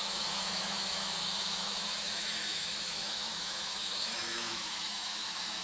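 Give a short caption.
SY X25 toy quadcopter's small electric motors and propellers whirring steadily in flight.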